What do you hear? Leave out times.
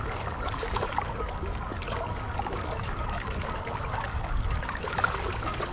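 River water rushing and trickling past.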